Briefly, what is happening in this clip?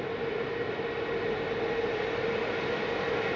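Two coupled 060-EA (LE 5100 kW) electric freight locomotives moving slowly past, giving a steady electric whine that grows gradually louder as they come closer.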